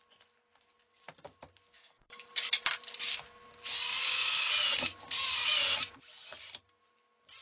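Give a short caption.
Cordless drill/driver driving screws into the corners of a half-inch plywood drawer box.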